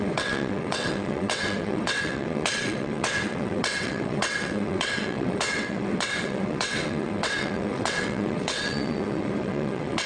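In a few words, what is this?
hammer on anvil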